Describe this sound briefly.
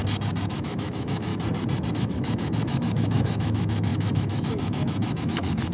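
Steady low rumble of road and engine noise inside a moving car's cabin, with rubbing and scraping of a handheld camera against its microphone and a few sharp clicks.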